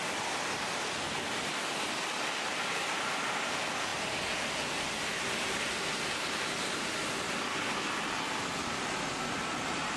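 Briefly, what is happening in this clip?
Airbus A330-300's Rolls-Royce Trent 700 jet engines on final approach in heavy rain: a steady rushing noise that slowly grows louder as the airliner nears.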